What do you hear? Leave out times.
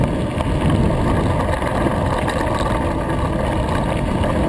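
Mountain bike running fast down a gravel road: a steady rushing noise of wind on the GoPro microphone, tyres on gravel and the bike rattling.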